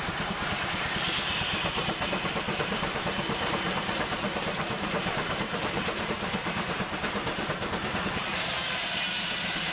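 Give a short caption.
Large circular sawmill blade running and cutting through a log.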